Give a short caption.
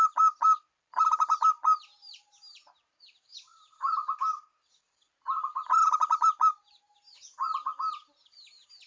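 Zebra dove (perkutut) cooing.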